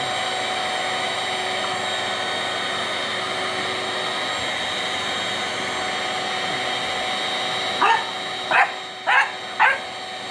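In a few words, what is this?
vacuum cleaner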